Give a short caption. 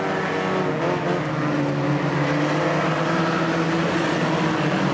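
Several small-engined micro banger race cars running and revving together on the track.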